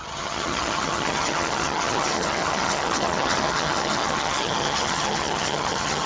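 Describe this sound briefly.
Stone-crushing plant running.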